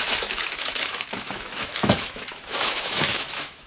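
Tissue paper crinkling and rustling as a sneaker is pulled out of its shoebox and unwrapped. It comes in uneven handfuls, loudest about two seconds in and again around three seconds, then dies away near the end.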